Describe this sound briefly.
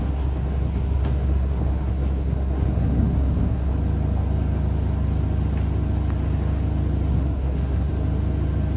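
Samsung WW10H9600EW front-loading washing machine in its high-speed spin, giving a steady motor hum and drum whir with faint whining tones running through it.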